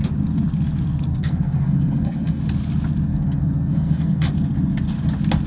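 Sportfishing boat's engine running with a steady low drone, with a few sharp clicks and knocks over it.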